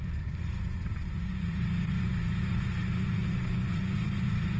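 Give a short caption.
Motorcycle engine running steadily under way, with wind rushing over the microphone.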